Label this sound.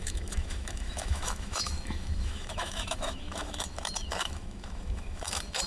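crab claws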